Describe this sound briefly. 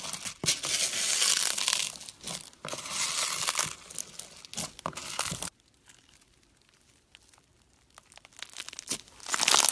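Crunchy slime packed with clear plastic beads being squeezed and kneaded by hand: dense crackling and crunching in uneven spurts.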